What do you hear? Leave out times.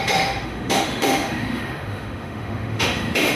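Hammer blows on metal, ringing, as a part is tapped into a motocarro engine's aluminium crankcase: a run of eight quick strikes, a pause.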